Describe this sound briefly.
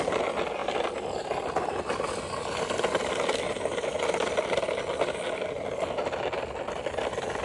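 Toy remote-control rock crawler's electric motor and gears running steadily as it tows a plastic toy dump truck, the plastic wheels rattling and scraping over rough concrete.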